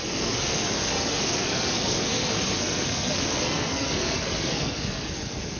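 Fast-flowing river water rushing and splashing right against the microphone: a steady, loud noise.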